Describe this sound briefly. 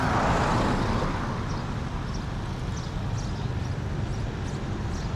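Street traffic: vehicles passing one after another, each swelling and fading over a steady low rumble.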